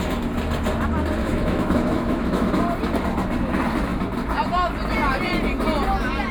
South Station Road, Shanghai - on the road
Traffic Sound, Line through a variety of shops, Binaural recording, Zoom H6+ Soundman OKM II